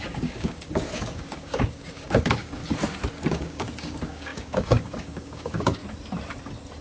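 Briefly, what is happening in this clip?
Paws and claws of black German Shepherd puppies and an adult dog pattering and scrabbling on wooden deck boards as they play: irregular taps and thuds.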